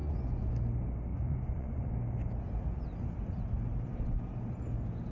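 Steady low outdoor rumble, with a few faint high bird chirps now and then.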